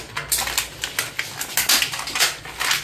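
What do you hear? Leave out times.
Newspaper and a plastic bag crinkling and rustling as a lunch parcel is folded and wrapped by hand, a quick run of sharp crackles.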